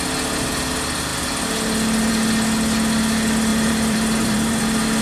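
Tormach CNC mill's end mill cutting Hastelloy X under flood coolant: a steady cutting hum with a held tone that turns stronger and slightly lower about two seconds in. The tool is near the top of a trochoidal pass, cutting with only its tip, so it vibrates a little; the vibration is not from the tool dulling.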